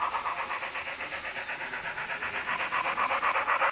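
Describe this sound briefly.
HO-scale model train running along the layout's track.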